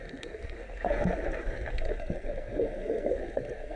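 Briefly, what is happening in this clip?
Muffled underwater water noise: water gurgling and bubbling with small crackles.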